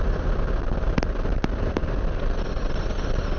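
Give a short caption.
Bajaj Dominar 400 motorcycle riding at road speed: wind noise on the rider's microphone over the engine's running note.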